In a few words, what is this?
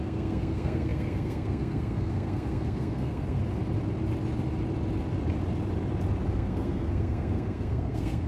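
mechanical hum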